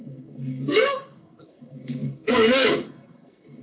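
Two short, high-pitched vocal calls: one about a second in that rises in pitch, and a longer one near three seconds in with a wavering pitch. A low, steady hum lies under both.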